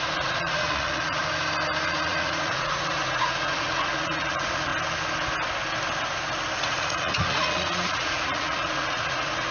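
Peterbilt 357 log truck's diesel engine running steadily, powering the Prentice self-loader's hydraulics while the grapple swings a log onto the load. Two short clunks, the louder one about three-quarters of the way through.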